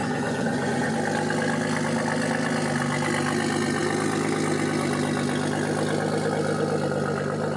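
Nissan GT-R R35's twin-turbo V6 idling steadily through an SBD Super Race exhaust, a straight-piped setup, with an even, unchanging engine note.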